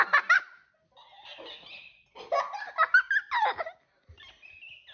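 Girls laughing and giggling in several bursts, loudest at the start and again from about two and a half to four seconds in.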